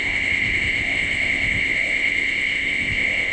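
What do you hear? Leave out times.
Steady chorus of night insects, a continuous high-pitched trill that never breaks.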